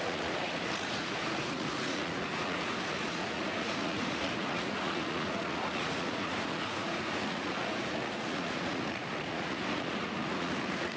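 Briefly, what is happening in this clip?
A pack of dirt bikes racing on an indoor arenacross track, many engines running hard together in one loud, steady drone that echoes under the arena roof.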